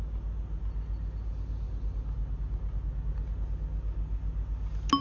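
Low, steady road rumble inside a car's cabin. A short bright chime rings out near the end.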